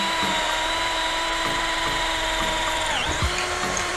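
Makita cordless drill/driver boring a hole into a block of Bolivian ironwood (pau-ferro), a very hard, dense wood. The motor holds a steady whine under load and dips briefly in pitch about three seconds in.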